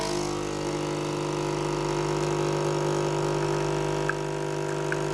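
Nespresso Citiz coffee machine's vibratory pump humming steadily as it pushes hot water through a capsule and espresso pours into the cup.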